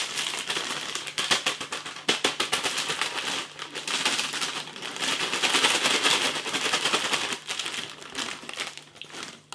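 Plastic snack bag crinkling, with the pork crunch pieces inside rattling as they are shaken through the seasoning dust at the bottom: a dense run of quick crackles that thins out near the end.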